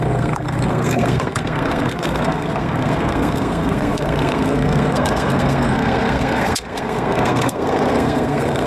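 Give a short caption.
Small metal clicks and clinks of hand work on an aircraft wheel's axle and brake hardware.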